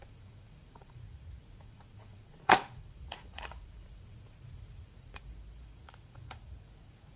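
Clear plastic blister pack on a carded diecast toy car being handled: one sharp click about two and a half seconds in, followed by several fainter clicks and taps.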